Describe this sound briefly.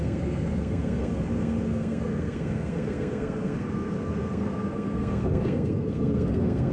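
Cabin noise of a CRJ-200 regional jet landing: steady roar of its rear-mounted GE CF34 turbofans and airflow.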